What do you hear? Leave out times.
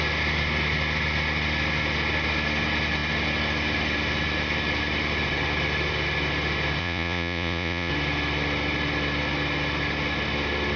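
Cessna 172's piston engine and propeller droning steadily, heard from inside the cockpit, with an even hiss over it.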